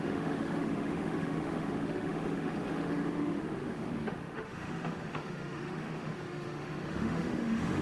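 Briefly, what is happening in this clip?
Diesel engine of a JCB 3DX backhoe loader running under load, its pitch rising and falling as it works.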